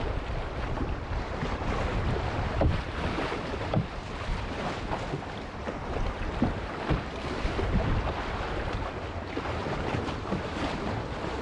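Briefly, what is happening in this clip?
Fast, flood-swollen river water rushing and splashing around a canoe's hull as it runs through standing waves, with wind on the microphone. Occasional short knocks stand out.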